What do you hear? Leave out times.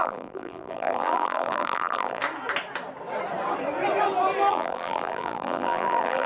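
Many voices talking and calling over one another, the steady chatter of sideline spectators and players during a Gaelic football match.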